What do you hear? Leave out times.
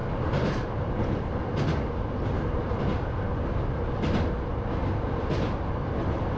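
Hankyu 7000 series electric train running at speed, heard from behind the driver's cab.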